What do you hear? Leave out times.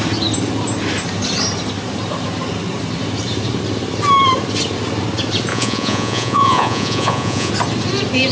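A small engine running steadily at idle, a low even hum.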